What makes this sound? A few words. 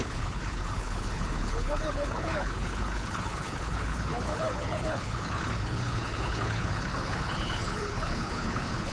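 road traffic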